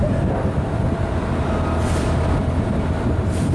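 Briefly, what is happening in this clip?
Long Island Rail Road train running slowly in toward the station platform: a steady low rumble.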